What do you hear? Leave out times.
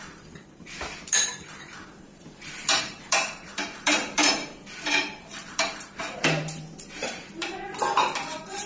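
A kitchen utensil clinking and scraping against a pan and a small bowl while butter is spread over the pan's surface. It is a run of irregular sharp clinks.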